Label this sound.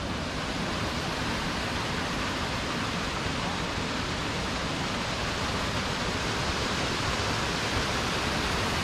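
waterfall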